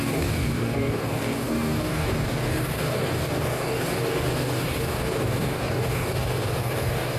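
Small petrol engines running steadily: a ride-on lawn mower and a string trimmer cutting tall grass, with a constant engine hum.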